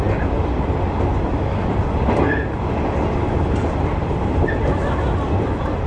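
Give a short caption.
Shinano Railway electric train running along the line, heard from inside the cab: a steady rumble of wheels on rail with scattered short clicks from the track.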